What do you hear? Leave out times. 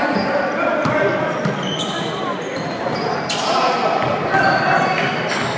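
Sounds of a basketball game in a gym: a ball bouncing on the hardwood court and sneakers squeaking, under the voices of players and spectators calling out, all echoing in the hall.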